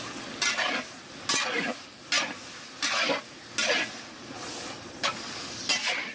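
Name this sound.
frying and stirring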